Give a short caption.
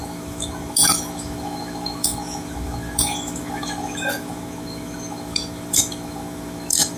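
Metal fork clinking against a glass plate while picking up food: about seven sharp, short clinks, unevenly spaced, over a faint steady hum.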